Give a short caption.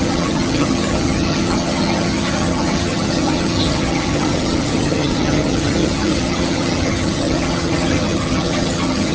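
Aquarium pump and filtration running: a steady low hum with a constant wash of moving water.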